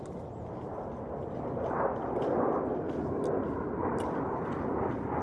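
An airplane flying low overhead. Its rushing engine noise swells about one and a half seconds in and stays loud.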